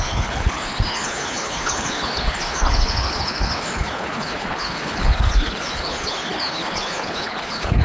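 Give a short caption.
Several songbirds singing in trills and quick runs of repeated high notes over a steady outdoor hiss beside a river. Low rumbling thumps come and go.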